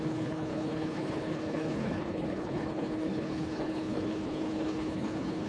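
Steady hum of heavy steel-mill machinery: a few held tones over a constant rushing noise, with no change in level.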